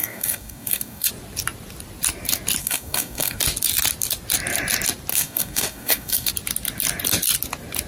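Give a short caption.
Steel lock pick clicking and scraping against the pins inside a four-pin Master 141D padlock, held under tension by a bottom-of-the-keyway wrench.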